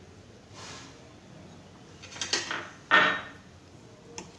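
Kitchenware being handled: a few short clinks and clatters about two and a half seconds in, then a louder clatter just after three seconds, as the glass used for the sugar and the steel pot of milk are handled.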